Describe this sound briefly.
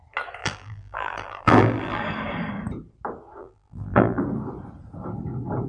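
Coffee poured from a thermos flask into a ceramic mug, with knocks and clatter from the flask, its cap and the mug on the table, and short stretches of pouring and sliding.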